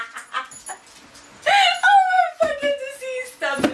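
Two women laughing hard: quick bursts of laughter, then a loud, long laughing wail about two seconds in that slowly falls in pitch, with a thud near the end.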